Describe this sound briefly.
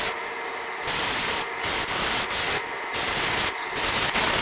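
Gravity-feed airbrush spraying paint in a series of short hissing bursts as the trigger is pressed and released.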